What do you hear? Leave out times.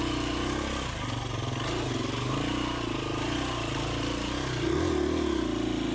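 2017 KTM 250 EXC-F dirt bike's single-cylinder four-stroke engine under way on a trail, its note rising and falling with the throttle over and over.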